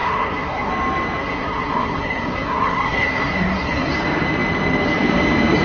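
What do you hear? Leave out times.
A green Great Western Railway passenger train running close past a platform.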